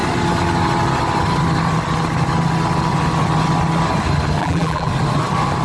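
Snowmobile engine running steadily while the sled travels along a snow trail, with a constant rushing noise over the engine note; the pitch dips slightly about three and a half seconds in.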